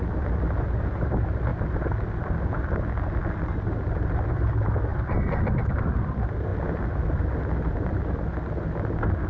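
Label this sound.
wind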